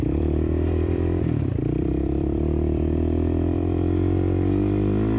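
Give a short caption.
Single-cylinder sport ATV engine running on a trail ride, its pitch rising and falling again and again with the throttle, with a few brief knocks along the way.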